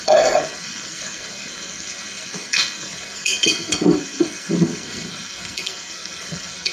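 Kitchenware being handled at the stove, knocking and clinking against a pan: a sharp knock at the start, a couple of ringing clinks about three and a half seconds in, then several dull knocks and a few light clicks.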